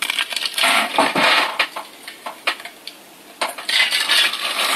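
Handling noise: rustling and light clinks as a drinking glass is picked up and sipped from, in two short spells about a second and about four seconds in.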